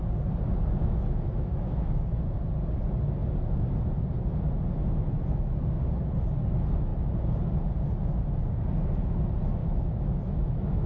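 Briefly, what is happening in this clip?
Scania P410 truck driving at a steady pace: a continuous low engine and road drone that holds even without changing.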